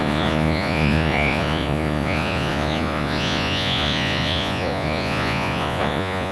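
Radio-controlled model race cars' motors whining, several high-pitched whines rising and falling as the cars speed up, slow and pass, over steady background noise.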